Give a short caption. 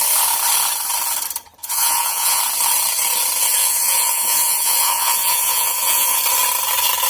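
Hand chain hoist lifting a black walnut log: the chain is hauled through the hoist in long runs, a steady ratcheting, rattling clatter broken by short pauses.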